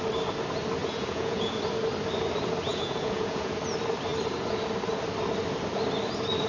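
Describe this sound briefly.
Outdoor ambience: a steady low hum and background hiss, with frequent short, high chirps of small birds calling.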